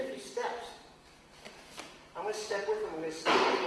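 A man's voice in short, indistinct vocal sounds, then a loud hissing rush near the end.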